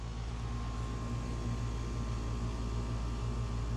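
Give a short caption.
A 2014 Grand Aire central air conditioner's outdoor condenser unit running, its compressor and fan giving a steady hum.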